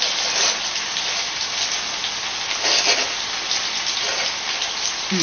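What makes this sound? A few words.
fork and plate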